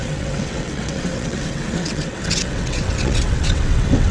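A motor vehicle's engine rumbling, growing louder near the end, with a few faint clicks about two seconds in.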